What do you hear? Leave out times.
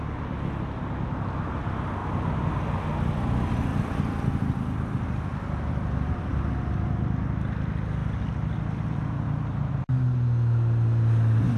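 Road vehicles passing close by on a winding road.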